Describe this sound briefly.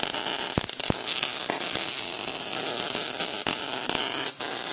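Plasma cutter cutting steel: a steady hiss of air and arc in several runs with short breaks.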